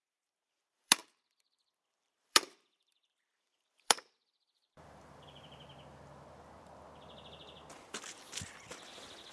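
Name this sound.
sledgehammer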